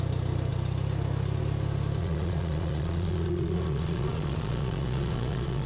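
Tractor engine running steadily with an even low beat. It starts abruptly a moment in and fades out near the end.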